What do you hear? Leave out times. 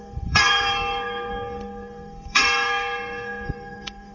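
Church bell tuned to G-sharp 3, struck (tolled, not swung) for the 11 o'clock hour.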